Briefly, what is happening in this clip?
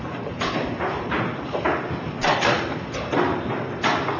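Chess pieces knocked down hard on the board, with clock presses, in a fast blitz game.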